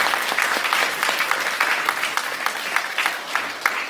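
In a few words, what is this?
applause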